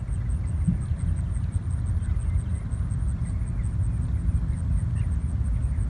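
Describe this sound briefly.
Insects trilling steadily at a high pitch, a rapid unbroken pulsing, over a low steady rumble.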